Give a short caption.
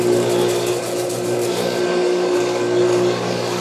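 Juki industrial sewing machine running with a steady hum as it stitches two fabric strips together.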